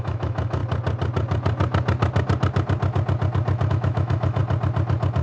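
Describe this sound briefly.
A canal narrowboat's diesel engine, heard from on board, running with an even chugging beat.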